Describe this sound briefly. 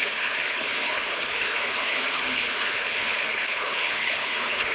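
Handheld stick blender with a whisk attachment running steadily at its lower speed, whisking thickened cheesecake filling in a pot.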